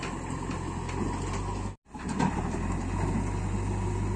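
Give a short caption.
JCB 3DX backhoe loader's diesel engine working under load while it pushes and lifts soil with its front bucket.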